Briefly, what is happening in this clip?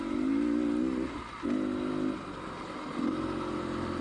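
Enduro dirt bike engine on rocky singletrack.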